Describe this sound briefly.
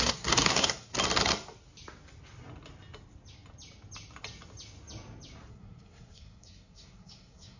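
Hand tools at work on a chainsaw engine during reassembly: several runs of quick, even ratcheting clicks as fasteners are done up.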